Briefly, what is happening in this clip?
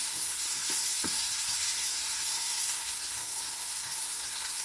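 Chopped onions, green chillies and curry leaves sizzling steadily in hot oil in a frying pan.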